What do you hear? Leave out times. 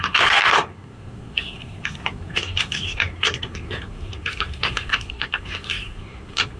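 Printed sticker paper being handled and its waste sheet peeled back from the cut stickers.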